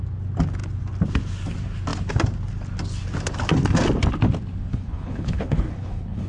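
Clicks, knocks and rattles of fishing gear being handled on a plastic kayak, busiest in the middle, over a steady low hum.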